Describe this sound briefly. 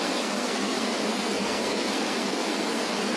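Small river waterfall cascading over rocks into a pool: a steady, even rush of water with little low rumble, unchanging throughout.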